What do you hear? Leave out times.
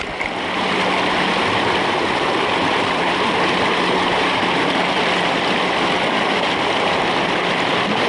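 Fast mountain river rushing over rocks close to the microphone: a steady, even whitewater noise.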